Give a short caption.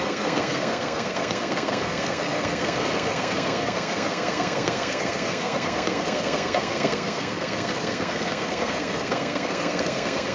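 Steady, gentle rain falling, an even wash of drops with no breaks or changes.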